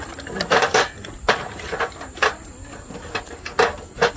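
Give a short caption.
Split firewood knocking and clattering as pieces are laid by hand into a stainless steel fire pit: about a dozen irregular knocks.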